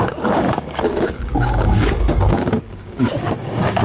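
Skateboard rolling and scraping on rough asphalt, with a few sharp knocks of the board.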